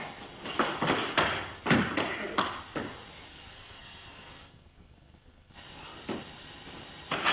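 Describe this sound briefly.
Two men grappling.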